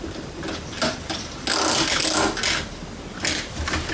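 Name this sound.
spray bottle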